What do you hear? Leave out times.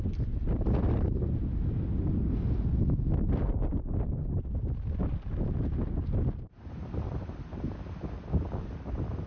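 Strong, gusty storm wind buffeting the microphone.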